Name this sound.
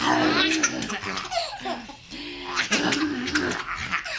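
baby laughter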